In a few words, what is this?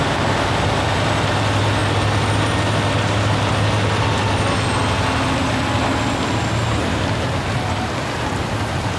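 truck engine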